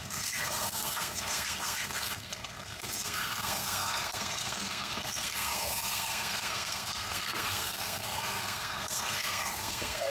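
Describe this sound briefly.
A spatula stirring potatoes, peas and capsicum in a karahi, the vegetables sizzling in the oil, with irregular scraping strokes and a few sharp clicks of the spatula against the pan.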